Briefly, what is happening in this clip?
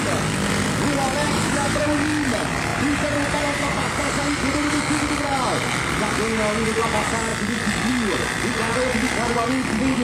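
Trail motorcycles racing on a dirt track, engines running continuously as the bikes ride around the circuit, with people's voices mixed in.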